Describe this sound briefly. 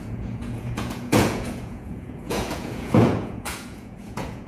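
Irregular clacks and knocks of cassette tapes in plastic cases being handled and set down in plastic boxes.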